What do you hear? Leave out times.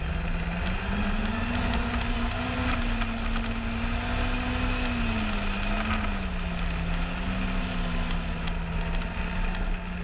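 Yamaha Apex snowmobile's four-stroke inline-four engine running at trail speed.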